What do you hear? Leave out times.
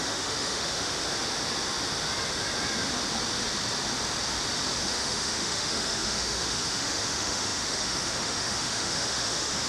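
Steady city ambience in an open plaza: an even, unbroken wash of urban noise with a high hiss above it, holding one level throughout.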